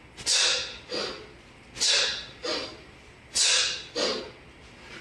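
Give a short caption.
Forceful hissing breaths timed to kettlebell swings.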